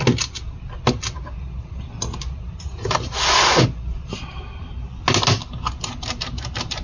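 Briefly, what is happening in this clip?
Irregular clicks and taps of a screwdriver and small parts on a Dell Inspiron 5558 laptop's plastic case as it is taken apart.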